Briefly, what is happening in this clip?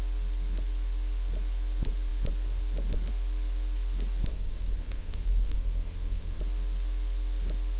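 Loud, steady low electrical hum with faint scattered clicks over a blank stretch of tape: mains hum in the video transfer, with no programme sound.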